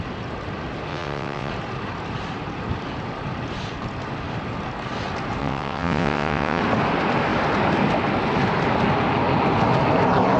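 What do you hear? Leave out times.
Wind rushing over a bike-mounted GoPro's microphone as the bicycle rides along.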